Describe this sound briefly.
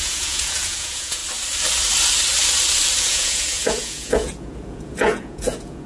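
Lamb liver strips sizzling in a hot pan while being stirred with a silicone spatula.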